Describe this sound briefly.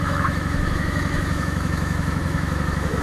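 Quad bike engine running at a steady, low speed.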